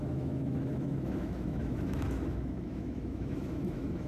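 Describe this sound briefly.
City bus running along a street, heard from inside the cabin: a steady engine hum over road and tyre rumble.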